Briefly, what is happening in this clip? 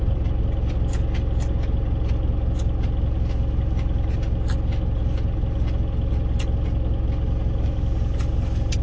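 A truck's engine idling steadily, heard from inside the cab, with repeated short noodle slurps and chewing noises over it.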